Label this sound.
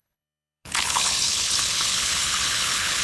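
hiss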